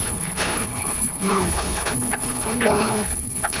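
Chickens clucking in the background: two short calls, about one and a half seconds in and again about three seconds in, over a low steady hum.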